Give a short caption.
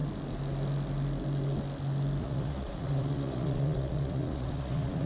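Rigid inflatable boat's engine running steadily at cruising speed, a constant low drone, over the rush of water along the hull.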